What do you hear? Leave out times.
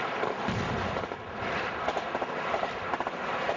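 Sustained automatic weapons fire.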